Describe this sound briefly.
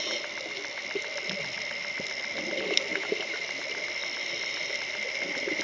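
Underwater recording of scuba diving.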